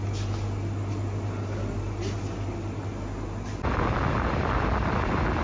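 Shop room tone: a steady low hum with a few faint clicks. About four seconds in, the sound cuts abruptly to a louder, rushing noise.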